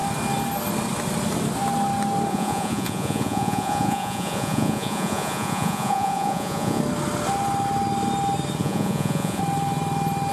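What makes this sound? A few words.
level crossing alarm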